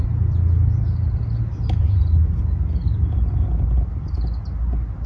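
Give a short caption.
Small birds chirping on and off over a steady low rumble.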